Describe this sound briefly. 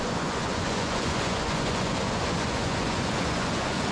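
Small surf breaking and foamy shallow water washing in and out over sand, a continuous hiss that swells and eases with the waves.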